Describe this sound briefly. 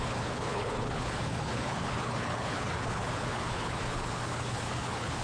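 Double jet-flame torch lighter burning with a steady hiss.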